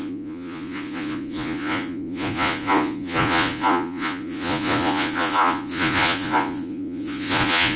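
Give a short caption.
Fresh red and green leaf lettuce being torn apart by hand onto a wooden cutting board: a run of crisp rips and crunches, coming thick and fast.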